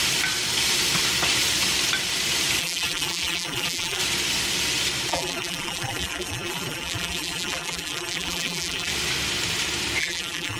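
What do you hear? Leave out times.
Food sizzling in a hot frying pan on a stovetop and being stirred with a wooden spatula.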